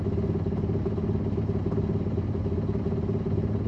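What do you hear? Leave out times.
Caterpillar C13 diesel engine of a NABI 40-foot suburban transit bus, heard from on board, running steadily.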